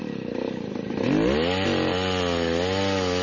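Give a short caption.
Stihl 070 two-stroke chainsaw ripping lengthwise along a large pine log under full load.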